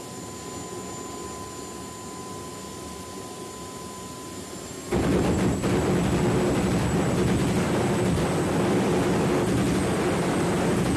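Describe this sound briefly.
Homemade gas turbine jet engine on a mobility scooter running steadily with a high whine.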